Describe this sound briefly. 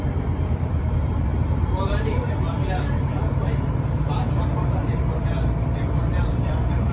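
Inside an Otokar Kent C18 articulated city bus under way: steady engine drone and road noise.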